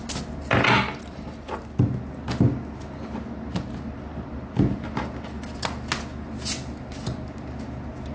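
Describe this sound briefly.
Tarot cards being handled and shuffled: scattered light clicks and slaps at irregular intervals.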